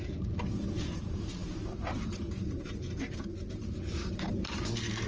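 Scattered light clicks and taps of hand tools and parts being worked in a car's engine bay, over a steady low rumble.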